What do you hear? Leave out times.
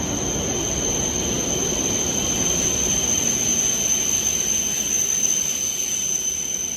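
E7 series Shinkansen train pulling into the platform and slowing.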